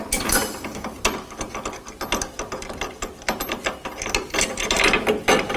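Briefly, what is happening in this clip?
Hand ratchet clicking in short runs as the sport-rack bracket bolts are tightened, with separate sharp clinks and knocks of tools on the steel rack and brackets.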